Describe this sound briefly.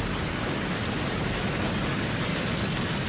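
A thunderstorm.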